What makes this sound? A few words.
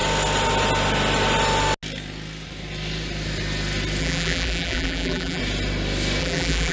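tractor engine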